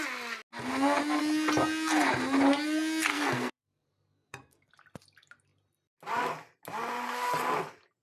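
Handheld immersion blender motor running in a bowl of cottage cheese and sugar, a steady whine whose pitch dips and recovers. It runs in about four stretches that cut off abruptly, with a near-silent gap in the middle broken by a few light clicks.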